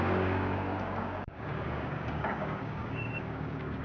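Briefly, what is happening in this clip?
A motor vehicle passing.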